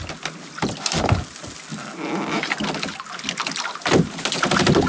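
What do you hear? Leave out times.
Splashing steps through shallow river water and hollow knocks as a canoe and gear are handled and the canoe is flipped up for carrying, with water sloshing and pouring around the hull.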